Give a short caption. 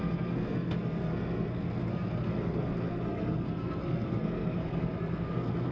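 Tractor engine running steadily under load while it tows a heavy snow roller made of dump-truck tires, heard from inside the cab. A faint whine, wavering a little in pitch, runs above the engine hum.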